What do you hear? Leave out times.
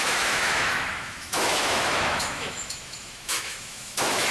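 Kimber Ultra Carry II .45 ACP pistol firing four unevenly spaced shots in an indoor range, each shot trailing off in a long echo.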